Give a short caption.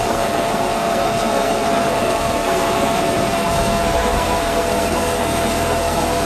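Bell UH-1Y Venom helicopter running on the ground with its main rotor turning: a steady whine from its twin General Electric T700 turboshaft engines over even rotor and engine noise.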